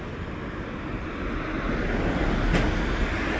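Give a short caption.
Road traffic.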